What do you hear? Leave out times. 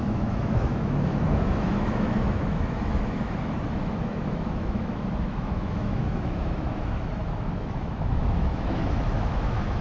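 City street traffic passing close by.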